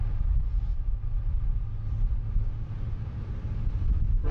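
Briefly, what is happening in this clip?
Norfolk Southern diesel locomotive approaching with a heavy low engine rumble.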